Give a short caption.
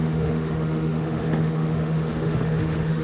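A steady low mechanical hum with several overtones, with scattered light clicks and knocks of hand work on the fan belt and its pulleys.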